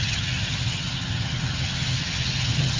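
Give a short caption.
A Bearhawk light taildragger's piston engine and propeller running as the plane rolls and taxis on the ground.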